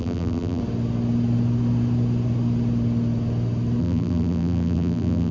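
Cessna Turbo 206's turbocharged six-cylinder engine and propeller running steadily under climb power, a constant low drone heard from inside the cabin.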